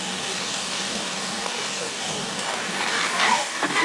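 Biryani masala of onion, tomato, ginger, garlic and herbs frying in oil in a large pot over a wood fire: a steady sizzling hiss. The oil has separated from the masala, the sign that it is cooked through.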